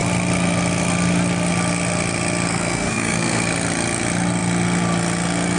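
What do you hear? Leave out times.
Garden tractor engine running steadily under load as it drags a weight-transfer pulling sled down the dirt track.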